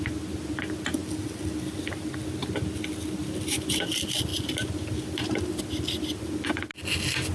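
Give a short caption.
A tiny knife cutting a peeled wedge of fruit on a miniature wooden cutting board: faint scattered clicks and taps of the blade and fruit.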